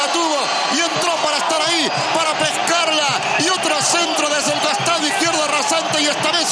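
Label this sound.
commentator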